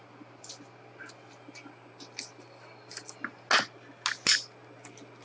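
Light handling sounds of cards and supplies on a table: scattered small taps and scratches, with three sharper clicks close together about three and a half seconds in.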